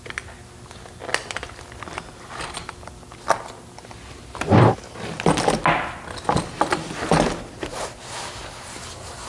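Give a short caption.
Metal snap hooks and rings on a leather apron's straps clicking and jangling as they are handled, with leather rustling between the clicks.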